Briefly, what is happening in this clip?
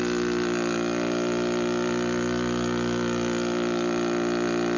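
Motorcycle engine held at steady high revs during a stationary burnout, its rear tyre spinning against the road. The pitch stays nearly constant throughout.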